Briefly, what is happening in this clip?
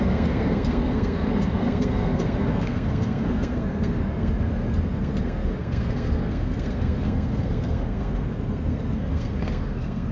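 A 1966 AMC Marlin driving along at a steady cruise, heard from inside the cabin: a steady low rumble of engine and road noise.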